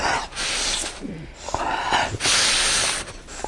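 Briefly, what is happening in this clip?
French bulldog breathing noisily and snorting close to the microphone in a string of short, hissing breaths.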